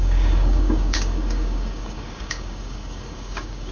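Plastic screen-protector film and a metal detector's plastic control box handled by hand: a few separate sharp clicks, the loudest about a second in, over a low rumble that fades after the first two seconds.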